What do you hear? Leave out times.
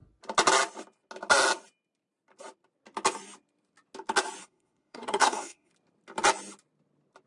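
Compact cordless power driver spinning out the 7/16 bolts around a steel fuel tank's sending-unit flange in about a dozen short whirring bursts, one bolt at a time.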